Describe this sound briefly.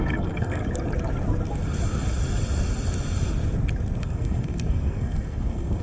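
Underwater sound of a scuba diver breathing through a regulator.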